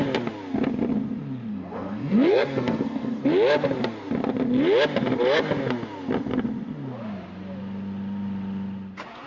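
Lamborghini Aventador's V12 being revved while stationary: about five quick throttle blips, each rising sharply and falling away with exhaust crackles and pops. It then settles to a steady idle.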